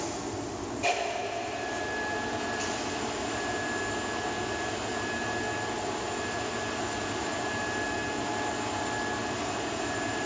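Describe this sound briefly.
Overhead crane running as it carries a steel load on chains.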